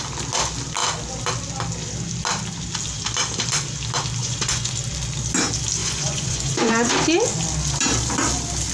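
Fresh green peas sizzling in hot oil in a stainless steel pan, as they are tipped in and sautéed. A slotted steel spoon scrapes and clinks irregularly against the pan as they are stirred.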